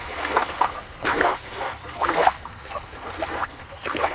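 Water swishing and splashing in short bursts, about one a second.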